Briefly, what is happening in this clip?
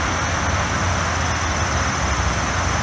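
Steady outdoor ambience: a shallow river rushing over stony riffles, under a thin, steady, high insect drone.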